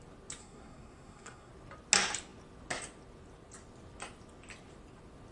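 Eating sounds: a few scattered light clicks and smacks from eating spaghetti, mouth sounds and a metal fork against a glass bowl, the loudest about two seconds in.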